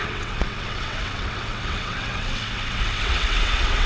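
Water rushing and spraying along an inflatable banana boat towed at speed over choppy water, with wind buffeting the microphone; it gets louder near the end as the spray picks up.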